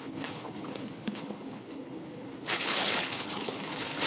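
Paperback comic books being handled and swapped: soft rustling and sliding of paper covers, with a louder rustle about three seconds in and a sharp tap near the end.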